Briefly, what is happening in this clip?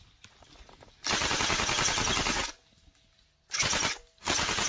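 Airsoft rifle firing rapid full-auto bursts, a fast rattle of shots.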